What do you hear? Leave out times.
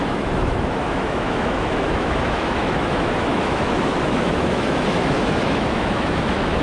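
Whitewater rapids rushing steadily around an open canoe, heard close at water level.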